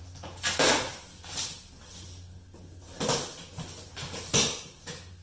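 Knife slicing through packing tape on a cardboard box: a few short, sharp rasps and scrapes, the loudest about half a second in.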